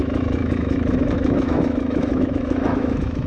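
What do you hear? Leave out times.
Enduro motorcycle engine running under changing throttle, its pitch rising and falling as the bike is ridden.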